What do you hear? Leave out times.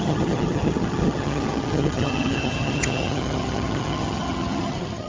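Vehicle driving on a rough road: engine running steadily under road rumble and wind noise.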